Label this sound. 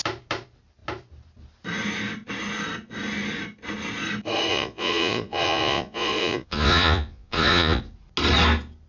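rust removal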